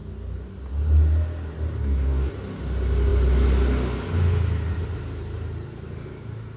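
A low rumble that swells and then fades over several seconds, loudest about halfway: a motor vehicle passing.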